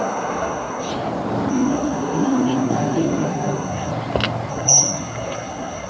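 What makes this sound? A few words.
kingfisher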